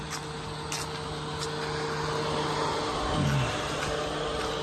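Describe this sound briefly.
DeWalt DCE512B 20V brushless battery fan running steadily at its highest setting: a constant hum with rushing air.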